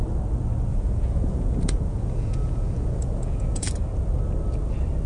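Steady low rumble, with a few small sharp clicks from pliers and wire connectors being handled, the loudest about four seconds in.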